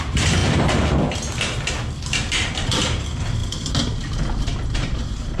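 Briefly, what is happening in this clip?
Metal clanks, knocks and rattles of a kayak trailer being handled: pulled by its tongue on a small jockey wheel across concrete and moved about.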